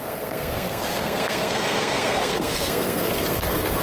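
Streamline RC Thrasher electric jet boat, running on a 5S LiPo, under way on the water. Its steady rushing noise grows louder as it comes closer.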